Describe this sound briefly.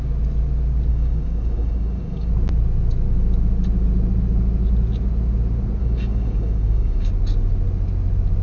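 Car engine idling, a steady low hum heard inside the cabin.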